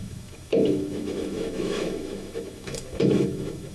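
Two dull knocks about two and a half seconds apart, each followed by a short low ringing tail, with faint room noise between them.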